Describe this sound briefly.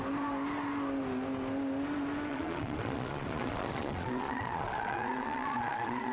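BMW E36 race car's engine heard from inside the cabin, pulling hard with its pitch repeatedly rising and dipping as the car is driven through the course, with tyres skidding in the slides.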